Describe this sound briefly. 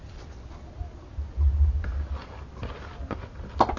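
Hands squeezing grated coconut soaked in warm water to press out coconut milk: faint wet squishing, with a few sharp clicks.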